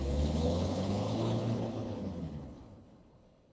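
A car driving past: its engine swells in and then fades away over about three seconds.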